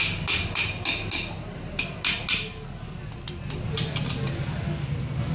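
A metal tool striking metal in quick, sharp taps with a short ring, about three a second: eight in the first two and a half seconds, then four lighter taps about a second later.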